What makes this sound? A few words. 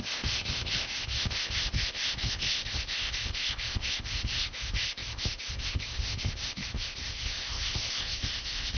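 sandpaper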